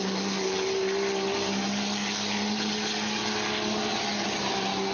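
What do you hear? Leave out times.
Dodge Ram pickup's Cummins inline-six turbodiesel under full load pulling a sled.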